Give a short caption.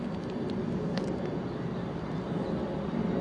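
Steady low rumble of background traffic.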